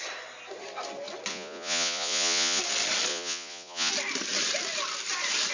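Plastic packaging wrap crinkling and rustling as a new sewing machine is unwrapped from its box, in two loud bouts, the first starting about one and a half seconds in and the second about three and a half seconds in, with voices underneath.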